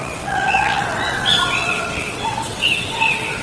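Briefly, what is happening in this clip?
Several songbirds chirping and singing over one another, with quick high chirps and trills.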